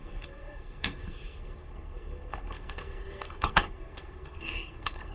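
Irregular clicks of typing on a computer keyboard, a few keystrokes at a time with pauses between, the loudest just before three and a half seconds in.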